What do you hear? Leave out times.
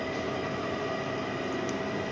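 Line-boring machine running its boring bar through the main bearing bores of a diesel engine block: a steady mechanical running noise with a constant high whine.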